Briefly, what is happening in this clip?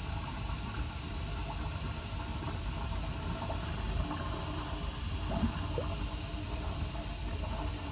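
Steady, high-pitched drone of summer cicadas.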